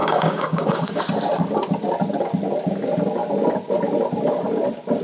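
Filled water tank of a household air humidifier gurgling and glugging steadily as water runs out of the upturned tank into the base and air bubbles up into it, with a sharp click about a second in.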